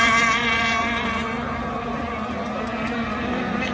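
Small engines of radio-controlled racing boats buzzing at high, steady revs on the water. The level drops through the first half and builds a little again near the end.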